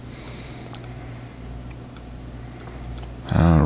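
A few faint, separate computer mouse clicks over a quiet background, then near the end a man's short wordless voiced sound, louder than the clicks.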